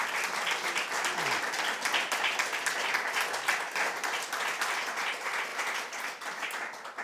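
An audience applauding steadily. The clapping thins out and dies away near the end.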